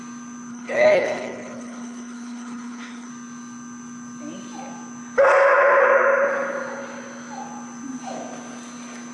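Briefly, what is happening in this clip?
A large dog barking a few times.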